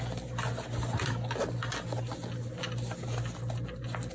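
Nylon MOLLE straps being pulled and woven through the webbing of a padded gun case: scattered scratchy rustles and light clicks, over a steady low hum.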